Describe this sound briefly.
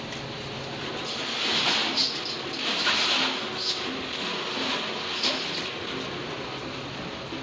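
Street traffic: a vehicle engine running steadily nearby.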